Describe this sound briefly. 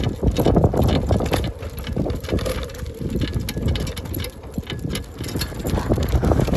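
Sacco Cart dog cart rolling along an asphalt lane behind a trotting dog: a steady low rumble of the wheels with the metal shafts and frame rattling, and wind on the microphone.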